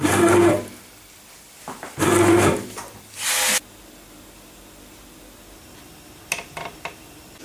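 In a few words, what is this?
bread machine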